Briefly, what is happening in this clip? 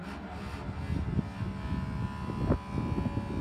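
Level crossing barrier mechanism running as the boom rises, a steady hum over low rumbling.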